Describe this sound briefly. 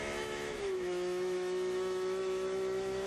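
BMW M1 race car's straight-six engine at full throttle, heard from inside the cockpit.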